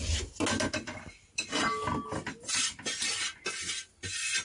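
Metal pot and pot cover clattering as the pot of baked pudding is covered: a run of uneven knocks, clinks and scrapes, with a brief ring about two seconds in.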